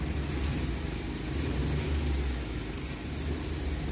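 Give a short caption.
Suzuki K6A three-cylinder engine idling steadily, heard from inside the cabin.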